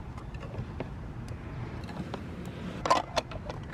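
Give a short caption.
Steady low wind rumble on the microphone.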